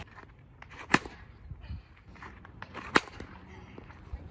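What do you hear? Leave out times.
A softball bat striking balls.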